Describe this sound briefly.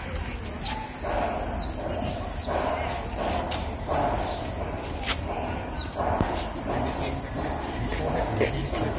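Steady high-pitched insect chorus.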